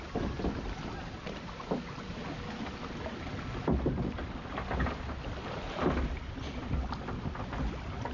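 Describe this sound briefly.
Log-flume boat riding along a water-filled fibreglass channel: rushing, churning water with wind buffeting the microphone and a few short thumps.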